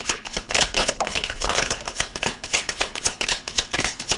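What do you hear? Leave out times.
A tarot deck being shuffled by hand.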